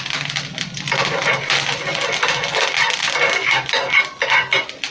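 A metal spoon scraping and clicking against a nonstick tawa as oil is spread over the hot griddle: a quick, irregular run of scrapes and taps.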